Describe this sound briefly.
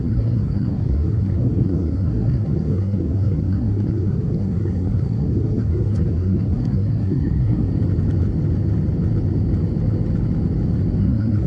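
Jet airliner's engines at takeoff thrust heard from inside the passenger cabin.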